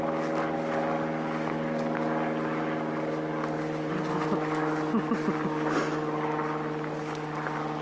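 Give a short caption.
A distant engine drones steadily at an unchanging pitch.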